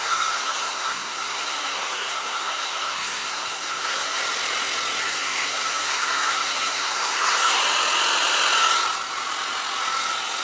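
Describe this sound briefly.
Handheld hair dryer running steadily, a rush of air with a steady motor whine.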